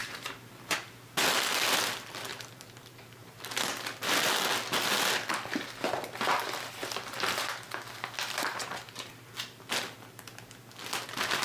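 Black plastic poly mailer crinkling in several bursts as hands press a shipping label onto it and smooth the bag down.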